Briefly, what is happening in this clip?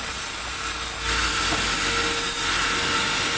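Band sawmill running and its blade sawing through a large meranti log, a steady whine over a hissing noise. The noise drops a little and comes back several times as the cut pauses and resumes.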